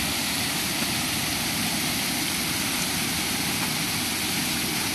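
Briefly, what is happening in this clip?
Small waterfall pouring onto rock and into a pool, a steady, even rushing noise.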